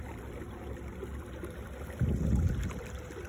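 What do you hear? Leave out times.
A kayak moving steadily through river water under electric trolling-motor power, with water running along the hull and a low rumble.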